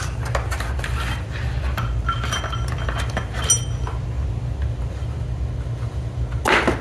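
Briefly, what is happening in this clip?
Metal mower parts and bagged hardware clinking and knocking as they are handled and set down, in irregular single knocks.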